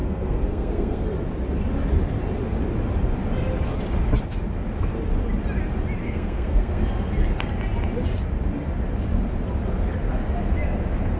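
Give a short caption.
Steady low rumble of a long Moscow metro escalator running, with the murmur of passengers' voices and a few faint clicks.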